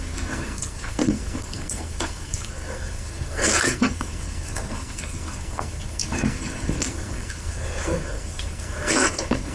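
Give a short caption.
Close-up sound of a person eating pounded yam fufu with banga soup by hand.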